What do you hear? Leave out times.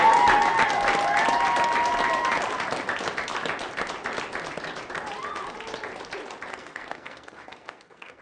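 Small audience applauding.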